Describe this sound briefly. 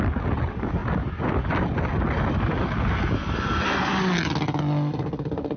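Rally car engine approaching at speed along the stage road.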